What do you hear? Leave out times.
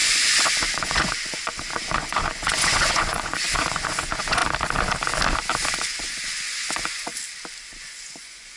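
Wind rushing over the microphone while an Edel Power Atlas paraglider wing is kited, its nylon canopy rustling and snapping with many sharp cracks.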